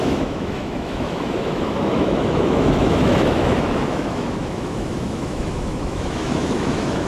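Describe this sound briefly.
Ocean surf breaking and washing up a sandy beach.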